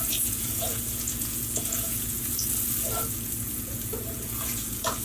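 Cumin and mustard seeds, green chili, ginger and ground spices frying in a little hot oil in a nonstick pan: a quiet, steady sizzle, with a wooden spoon stirring and scraping the pan and a few light clicks.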